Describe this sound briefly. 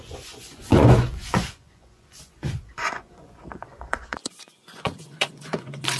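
Crinkling, rustling and tearing of something being handled by hand, in two long spells, with a couple of sharp knocks.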